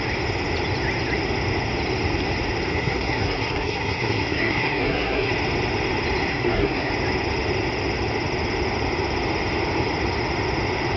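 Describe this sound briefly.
Steady outdoor ambience at a riverbank.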